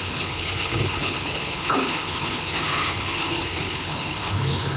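Spiced onion-tomato masala sizzling in oil in a nonstick kadai while a spatula stirs it, with one short knock about two seconds in. The sizzle softens near the end.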